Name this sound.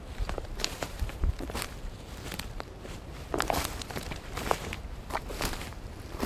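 footsteps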